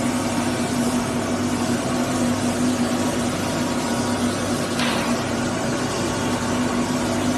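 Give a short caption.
Single-sheet veneer sanding machine running steadily as sheets of wood veneer feed through it: a constant hum over an even rushing noise.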